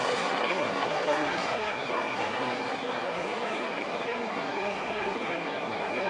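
Metro train running in the station: a loud steady rumble with a high electric whine and a lower tone that slowly drops in pitch.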